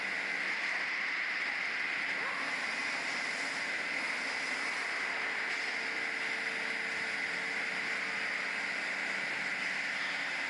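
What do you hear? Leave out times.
Steady factory-floor machinery noise, a constant high hum with a lower tone that comes and goes, and no separate riveting strokes standing out.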